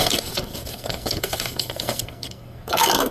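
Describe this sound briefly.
Plastic clicks and clatter from the top-loading CD compartment of a Sony CFD-S01 boombox being handled: the lid opened and a CD-R set on the spindle.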